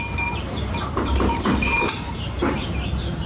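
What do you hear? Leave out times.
Pestle knocking and clinking in a mortar as cuttlebone is pounded into powder.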